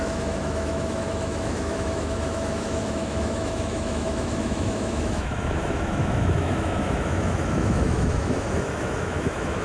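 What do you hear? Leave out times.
Diesel engine of heavy road-building machinery running steadily, with a steady whine held over it.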